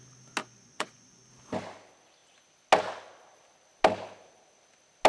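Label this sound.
mallet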